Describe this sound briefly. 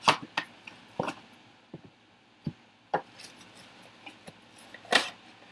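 Cardboard trading-card boxes being handled on a tabletop: a long run of short taps and knocks, with rubbing and scraping as boxes are shifted and slid about.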